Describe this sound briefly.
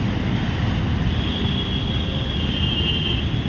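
Steady rumble of busy city road traffic, with vehicle horns sounding over it.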